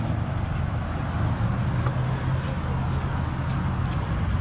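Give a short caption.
Steady road traffic along a busy street, heard from a moving bicycle: a continuous low rumble and hiss with a few faint ticks.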